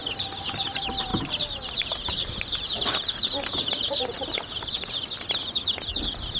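A large group of baby chicks peeping constantly, many high, short cheeps falling in pitch and overlapping into a continuous chatter.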